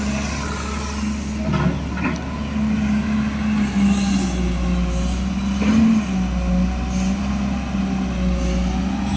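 Caterpillar E180 tracked excavator's diesel engine running steadily under digging load, its pitch wavering slightly as the boom and bucket work. A few sharp knocks come through, twice about two seconds in and once near the middle.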